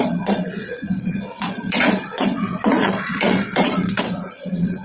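Metal spatula scraping and knocking against a kadai in a dozen or so irregular strokes, stirring raisins frying in ghee.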